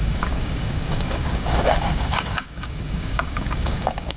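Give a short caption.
Cooking gear being handled beside a wood campfire: scattered knocks, clinks and scrapes of pans and utensils, with the fire crackling, over a steady low rumble.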